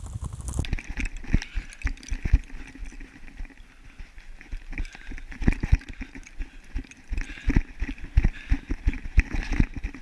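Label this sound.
geese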